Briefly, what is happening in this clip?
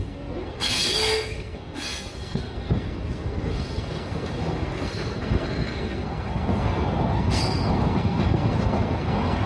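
Passenger train coaches pulling out of a station and gathering speed: the wheels clatter over rail joints and points, with short bursts of wheel squeal.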